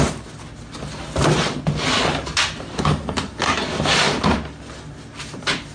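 Hard plastic tool carrying case being handled on a table: rubbing and sliding, then a string of knocks and clicks, the loudest about three-quarters through, as the case is set down, its latches are snapped open and the lid is lifted.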